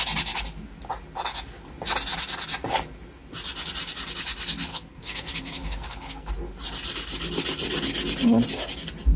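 Black felt-tip marker rubbing across paper in short stop-start strokes, faint. A brief, slightly louder sound near the end.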